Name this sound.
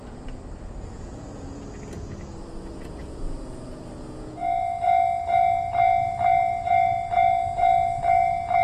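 crossing bell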